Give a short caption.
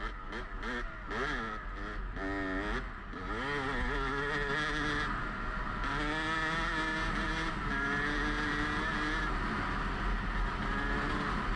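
Yamaha YZ two-stroke dirt bike engine under way, its pitch repeatedly climbing and dropping with throttle and gear changes.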